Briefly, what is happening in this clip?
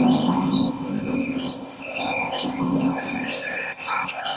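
Small birds chirping in short, repeated high notes throughout.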